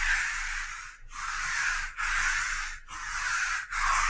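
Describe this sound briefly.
Trading-card packaging being opened by hand: a few sharp clicks.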